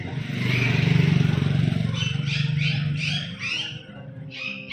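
A passing motor vehicle's engine hums for the first three seconds or so, then small birds chirp rapidly in two quick runs of high calls.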